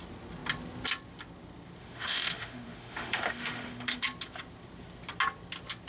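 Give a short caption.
Socket ratchet and metal tools clicking and clinking irregularly as the transmission oil pan bolts are run in against a new gasket.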